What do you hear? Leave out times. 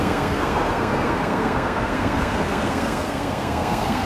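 Road traffic.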